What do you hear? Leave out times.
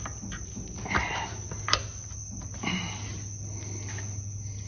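Scattered faint clicks and scrapes of screwdrivers working a rubber oil seal over a propeller flange, over a steady low hum and a steady high-pitched whine.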